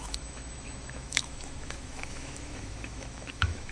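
Close-miked chewing of budae-jjigae (Korean army stew), with a few sharp clicks of chopsticks and spoon against the pot.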